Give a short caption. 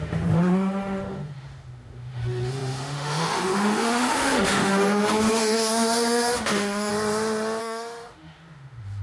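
Rally car engines revving hard and changing up through the gears as the cars pass, with quick rises and falls in revs between the runs.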